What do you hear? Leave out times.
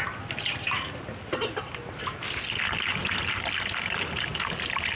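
Water poured in a thin stream from a plastic jerrycan into a steel bowl of vegetables, splashing and trickling as a hand rubs them clean.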